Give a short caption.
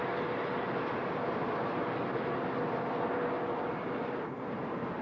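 Amtrak Superliner passenger cars rolling past at close range: a steady roar of wheels on rail.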